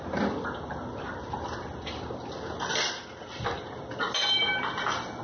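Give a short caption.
Lids being put on cooking pots.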